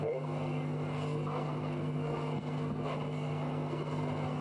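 A steady mechanical hum that holds one unchanging pitch with several even overtones, over a constant hiss.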